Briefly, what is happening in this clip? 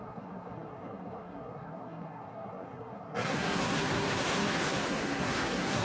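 Ride on a water bus.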